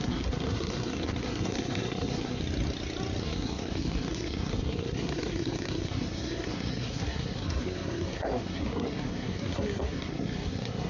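A small tour boat's engine running steadily, a little quieter from about two and a half seconds in, with a few short pitched sounds over it near the end.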